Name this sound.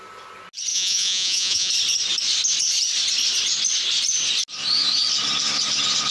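budgerigar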